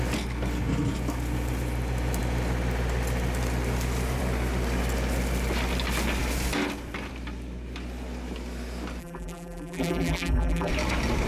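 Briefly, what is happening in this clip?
Yanmar mini excavator's diesel engine running steadily while the machine digs.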